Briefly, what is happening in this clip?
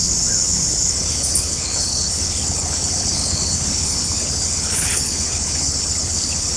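Dense chorus of tropical wetland insects, a steady high shrill.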